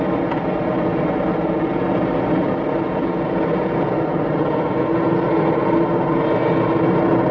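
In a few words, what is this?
diesel engine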